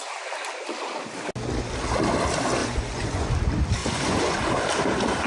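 Small waves lapping on a sandy lake shore, with wind rumbling on the microphone; before that, about one and a half seconds in, only faint, thin beach ambience.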